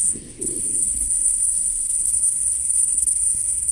Cvrčci na louce nad Václavicemi